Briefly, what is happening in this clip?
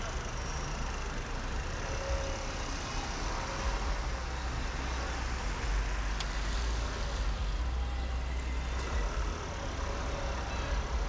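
Slow, congested city traffic on a wet street, heard from a car: a steady low engine and road rumble with an even hiss of tyres and traffic above it, and faint wavering higher tones now and then.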